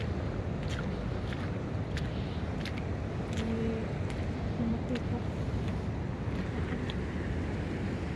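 Steady rushing noise of a fast-flowing river mixed with wind buffeting the microphone. Scattered light clicks run through it, and a brief low hum comes about three and a half seconds in.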